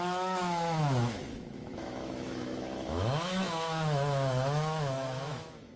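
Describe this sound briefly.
Two-stroke Stihl chainsaw cutting mahogany, the engine's pitch wavering as it works under load.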